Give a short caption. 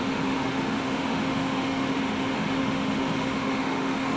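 Wyze robot vacuum starting up.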